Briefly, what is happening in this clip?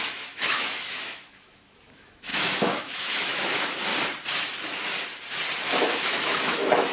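Thin plastic shopping bags rustling and crinkling as they are handled.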